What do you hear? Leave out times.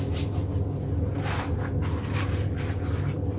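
Soft, irregular rustling and crinkling of thin yufka pastry sheets being crumpled by hand and pressed into a paper-lined baking tray, over a low steady hum.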